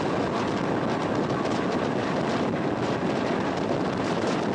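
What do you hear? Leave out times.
ER2T electric multiple unit running at speed: a steady, loud rush of running noise from the moving train.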